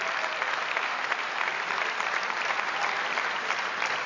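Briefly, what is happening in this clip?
Many deputies applauding together, a steady dense clapping of many hands.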